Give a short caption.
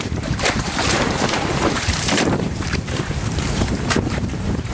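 Wind buffeting the microphone: a loud, gusting rumble, with scattered short clicks.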